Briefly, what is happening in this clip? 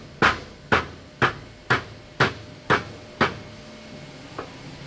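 Mallet blows on the seized pivot of a WWII Grant tank's turret-basket seat, knocking it free. A few spaced blows.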